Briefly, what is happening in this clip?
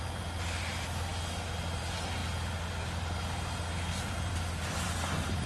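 An engine running steadily, a constant low hum, with an even hiss over it.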